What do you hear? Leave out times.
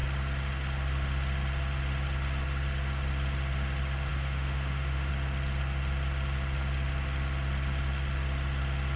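Engine idling steadily: a constant low hum that holds the same speed throughout.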